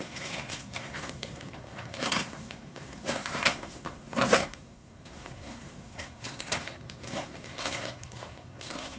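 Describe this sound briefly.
Plastic packaging and bags rustling and crinkling in irregular bursts as items are packed into luggage, with a few sharp knocks or clicks along the way.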